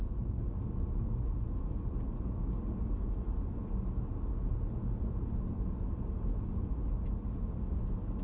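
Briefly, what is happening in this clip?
Car driving along a road, with a steady rumble of engine and tyres heard from inside the cabin.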